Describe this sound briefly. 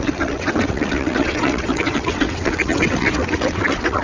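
A large flock of ducks quacking together, many overlapping calls forming a continuous chorus.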